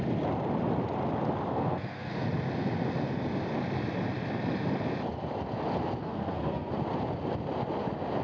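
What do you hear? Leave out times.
Honda Transalp V-twin motorcycle riding, with heavy wind rush on the microphone over the engine, in short clips cut together.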